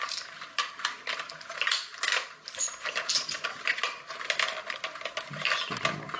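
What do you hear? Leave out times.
Irregular small clicks, taps and scrapes of a metal precision screwdriver working on the screws of a plastic clockwork toy car, with the plastic body knocking as it is turned over in the hands.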